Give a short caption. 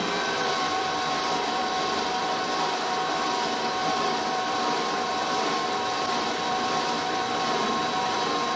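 Vevor 8x14 mini lathe running a test cut on round stock: a steady motor and gear whine over the hiss of the cut.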